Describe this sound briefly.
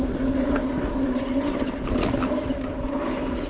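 Mountain bike rolling along dirt singletrack. Tyre and trail rumble mixes with wind buffeting the on-bike camera's microphone, under a steady buzzing hum that drops out briefly a few times.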